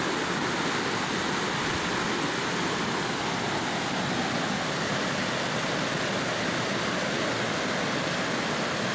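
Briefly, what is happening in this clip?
Rain-fed waterfall pouring off a tall rock ledge: a steady rush of water splashing onto the rocks and pool below.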